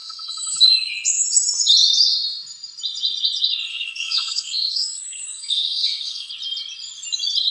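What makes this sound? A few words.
waterfall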